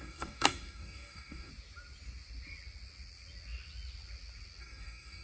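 A single sharp click about half a second in as the bolt of a 9 mm (.35) Kong PCP air rifle is closed on a fresh pellet. After it comes a faint, steady insect buzz.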